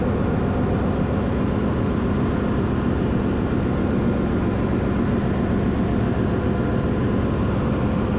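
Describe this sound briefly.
Steady drone of a ship's engine-room machinery running continuously, with a few faint steady tones in it.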